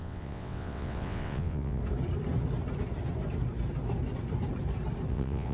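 Treadmill running, with a shopping cart's wheels rolling on the moving belt: a steady rumble with a thin high whine over it.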